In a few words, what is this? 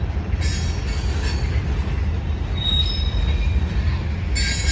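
freight train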